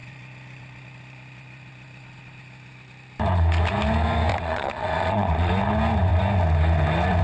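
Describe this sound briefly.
Ski-Doo snowmobile engine.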